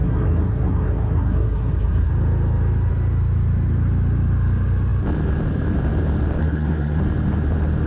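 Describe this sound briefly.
Can-Am Outlander Max 1000 XTP quad's V-twin engine running under throttle, with tyres rolling on brick paving.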